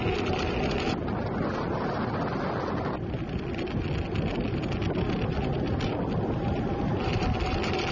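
Wind buffeting the microphone, a steady loud rush with a deep rumble and a faint steady whine that comes and goes; the hiss thins for a couple of seconds early on.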